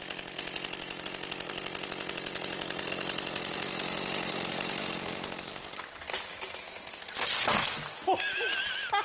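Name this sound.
chainsaw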